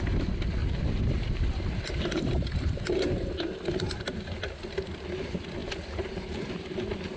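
Mountain bike riding over a sandy dirt and forest trail, with wind buffeting the bike-mounted camera's microphone as a low rumble that eases in the second half. A run of sharp clicks and rattles from the bike comes about two to four seconds in.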